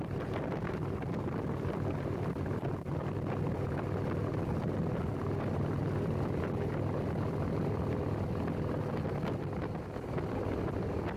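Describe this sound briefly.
Motorcycle engine running at a steady speed, with wind noise on the microphone.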